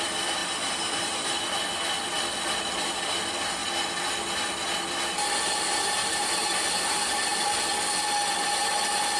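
Metal lathe running with a pulley spinning in the chuck while a boring bar works in its bore: a steady machine whine made of several tones. It gets louder about five seconds in, a higher tone comes up near the end, and it cuts off abruptly.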